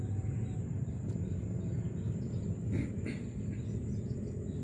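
Steady low outdoor rumble, with a thin steady high whine and faint small chirps over it, and a couple of soft clicks about three seconds in.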